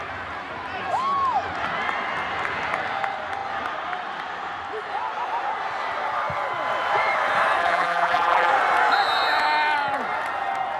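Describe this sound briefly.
Football stadium crowd cheering during kickoff returns.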